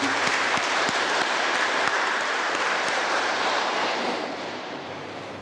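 Audience applauding, a dense patter of hand claps that tapers off over the last second or two.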